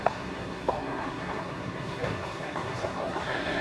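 Horse cantering on soft arena dirt, its hoofbeats thudding about every half-second to second. Near the end a high, steady tone comes in and holds.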